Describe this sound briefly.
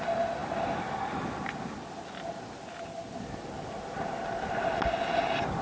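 Wind rushing over an action camera's microphone as a rope jumper swings on the rope, with a whistling tone over the rush.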